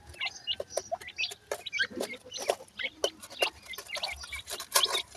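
Young grey francolin and pheasant chicks pecking at soil in a hand and on the ground: many faint, quick, irregular taps, mixed with short soft high chirps.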